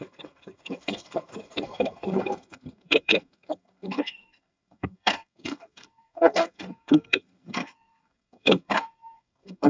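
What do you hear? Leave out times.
Pfaff embroidery machine stitching a straight-stitch outline around a quilt block in the hoop: two runs of fast, even needle ticking with a short pause between.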